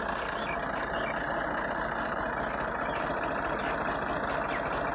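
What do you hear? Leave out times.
Old diesel farm tractor engine running steadily at close range.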